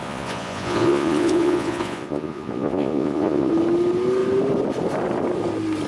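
Ferrari 488's twin-turbo V8 engine: a short rev about half a second in, then the car pulling away with the engine note climbing steadily. The note eases off and drops in pitch near the end.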